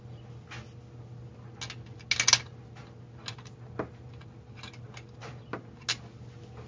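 Scattered sharp clicks and light taps of parts being handled by hand around the PCV valve on the engine block, the loudest cluster about two and a half seconds in, over a low steady hum.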